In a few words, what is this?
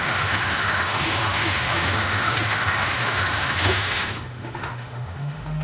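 running water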